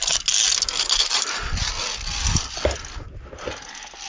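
Scraping and rubbing against limestone rock as a climber moves up close to the rock face, with a few dull knocks about two to three seconds in.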